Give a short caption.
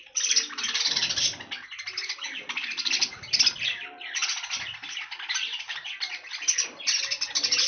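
A colony of budgerigars chattering and chirping, many birds calling at once in a continuous, busy stream.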